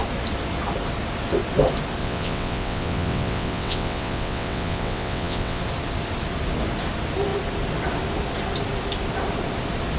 Unnamed Road, Aminteo, Ελλάδα - Night Recording
Record by : Alexandros Hadjitimotheou